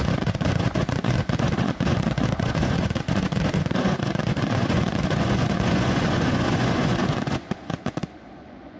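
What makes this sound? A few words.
fireworks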